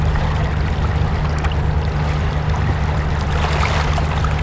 Langel, Köln, Deutschland - Rheinufer / Bank of the Rhine
Wellen plätschern, im Hintergrund brummt ein kleines Schiff. / Waves rippling. In the background hums a little ship.